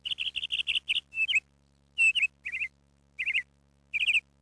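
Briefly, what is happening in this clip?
Birds chirping and trilling continuously in quick, repeated phrases.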